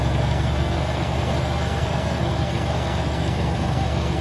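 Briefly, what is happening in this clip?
Old excavator's diesel engine running steadily while it works its log grapple, the engine getting louder late on. There is a single sharp click a little before that.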